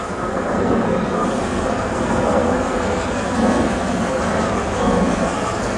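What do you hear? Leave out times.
The six-cylinder engine of a 1907 Rolls-Royce Silver Ghost running as the car drives slowly across grass, with crowd voices around it.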